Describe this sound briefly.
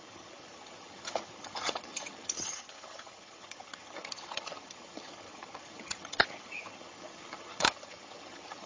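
Fingers and fingernails picking and scratching at the shrink-wrap on a plastic Blu-ray case, trying to open it. The plastic gives irregular clicks and short crinkles.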